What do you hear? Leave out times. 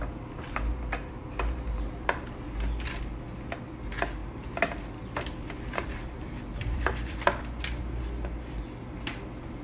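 Raw seasoned chicken pieces being mixed by hand in an aluminium baking tray: irregular sharp knocks and clacks as the pieces and fingers hit the metal tray, over a faint steady hum.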